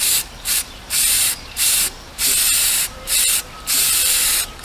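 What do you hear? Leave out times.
Aerosol spray can of primer hissing in many short bursts.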